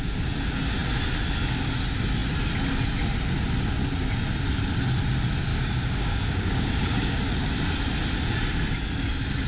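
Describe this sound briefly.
Freight train of multilevel autorack cars rolling past close by: a steady noise of steel wheels on rail.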